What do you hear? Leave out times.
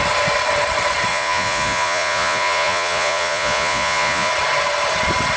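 Wet tile saw running with its blade cutting through a fossilized lightning whelk shell: a loud, steady high-pitched whine with grinding.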